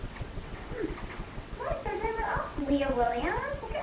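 A woman's voice in short, high, sliding utterances from about two seconds in, over a low steady hum.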